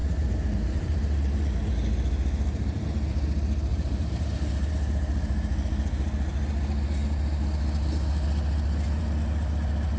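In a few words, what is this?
locomotive engine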